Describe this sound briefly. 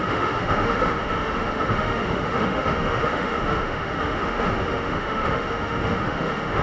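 Honda CBR954RR inline-four sport bike cruising steadily at motorway speed, its engine drone mixed with a steady rush of wind over the fairing and microphone.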